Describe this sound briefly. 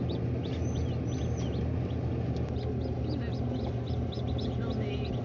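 Newly hatched chicks peeping in an incubator, short high cheeps that fall in pitch, coming in clusters. A steady low hum runs underneath.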